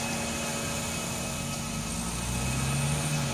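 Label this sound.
truck engine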